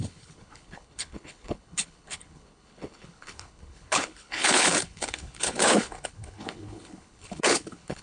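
Soil and compost being dug and tipped with a spade: a few faint clicks, then four rough, crunching scrapes in the second half, the two in the middle the loudest.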